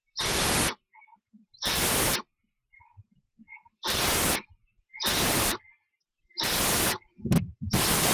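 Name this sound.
barn owl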